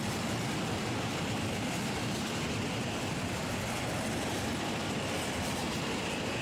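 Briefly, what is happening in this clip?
Open high-sided freight wagons of a long freight train rolling steadily past, their wheels rumbling and clattering on the rails.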